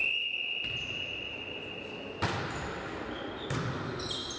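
Referee's whistle blown once for about two and a half seconds to signal the serve, then a volleyball struck hard on the serve and hit again about a second later, with short high shoe squeaks on the hall floor as the rally starts.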